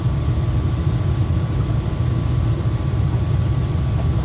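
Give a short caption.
Steady low mechanical rumble with a thin, steady whine above it, from a running machine.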